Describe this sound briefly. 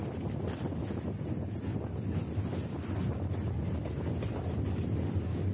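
Running noise of an electric local train heard from the open doorway of a moving coach: a steady, loud rumble of wheels on track, with wind on the microphone.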